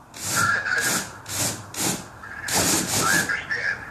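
Rhythmic rubbing scrapes, about two to three a second, from a homemade foam Olmec head prop as its jaw is worked open and shut. A thin squeak sounds twice, about half a second in and near the end.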